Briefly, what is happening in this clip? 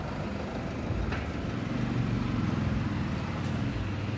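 Toyota Fortuner's engine idling steadily close by, a low even drone.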